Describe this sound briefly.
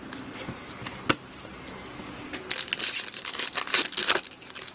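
Sports trading cards being handled and flipped through by hand, with crinkling of a foil pack wrapper.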